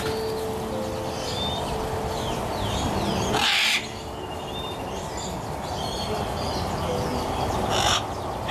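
A macaw giving harsh, raspy squawks: one at the start, a longer one about halfway through, and two short ones near the end. Small birds chirp faintly in between.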